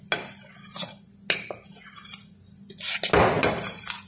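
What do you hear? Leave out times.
Metal spoon clinking and scraping against a Pyrex mixing bowl while stirring flour and dry ingredients, in irregular knocks with a gritty scrape between them.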